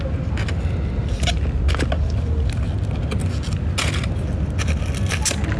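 Dry dead succulent leaves being plucked off and crumbled by hand: irregular crisp crackles and small snaps, with two louder snaps in the second half.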